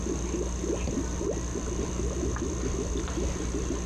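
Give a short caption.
Water sloshing and gurgling as a hand aquarium net is swept back and forth through a shallow fish tank, many small quick splashes one after another, with a steady hum underneath.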